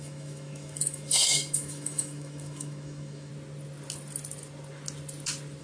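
Stainless steel mixer jar and steel bowl clinking together as thick ground urad dal batter is tipped and scooped out. There is one sharp metallic clink about one and a half seconds in, then a few light taps later on.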